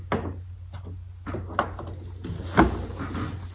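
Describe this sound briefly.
Small wooden blocks clicking and knocking against one another and a tabletop as they are picked up and set down, in irregular single taps over a low steady hum.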